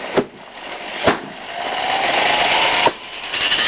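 Homebuilt turbocharger-based backyard jet engine starting: sharp bangs about once a second over a rushing noise, with a whine rising for about a second midway as the turbine spools up. The start is noisy and rough, with flame and smoke at the exhaust.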